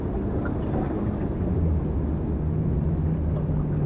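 Low, steady hum of a boat's engine, its pitch drifting slowly down.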